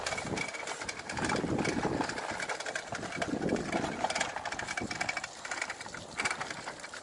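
A child's plastic push-along toy lawnmower rattling and clicking in a fast, steady run as its wheels roll over paving slabs and grass. Twice, about two and four seconds in, a louder low rumble swells under the clicking.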